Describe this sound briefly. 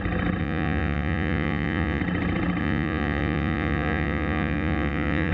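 Dual-sport motorcycle engine running steadily at low speed and idling.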